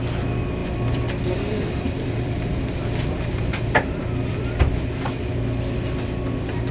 Shanhua, Tainan - On the train
善化區 (Shanhua), 台南市 (Tainan City), 中華民國, 1 February 2012